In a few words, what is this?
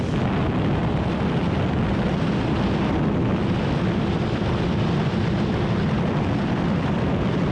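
motorcycle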